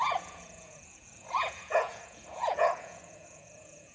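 A dog barking at another dog in a standoff: about five sharp barks, one near the start, then two quick pairs in the second half.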